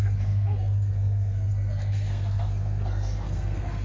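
A steady low hum under faint crowd chatter.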